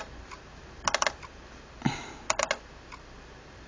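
Clicking at a computer: four short groups of quick, sharp clicks from keys or buttons, with a softer thud about two seconds in.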